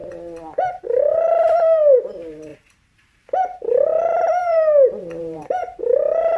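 A collared dove cooing at its own reflection, repeating a two-part coo about three times: a short note followed by a longer note that rises and falls, with brief pauses between calls.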